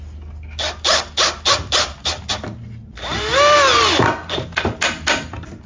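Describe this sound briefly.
Cordless drill driving screws into a wooden chair arm, run in many short trigger bursts and a few longer runs.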